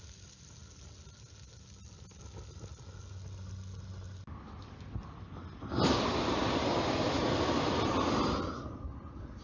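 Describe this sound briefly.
Harbor Freight propane flame-thrower torch blasting with its turbo trigger held: a loud rushing hiss of burning propane, which sounds like a jet engine afterburner. It comes in four blasts with short breaks between.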